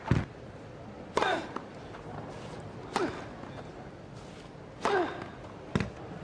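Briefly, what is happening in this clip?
Tennis serves struck one after another on a grass court.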